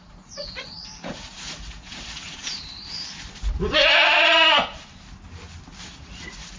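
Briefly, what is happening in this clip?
Goats bleating.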